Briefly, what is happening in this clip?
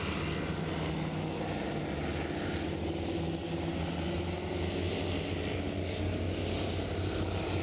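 Offshore racing powerboats running hard at high speed, several engines overlapping in a steady loud drone with the hiss of spray.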